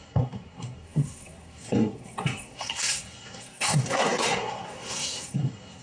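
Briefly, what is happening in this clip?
Wooden cabinet door panel being handled and fitted against a particleboard shoe cabinet: a run of irregular knocks, taps and clatters.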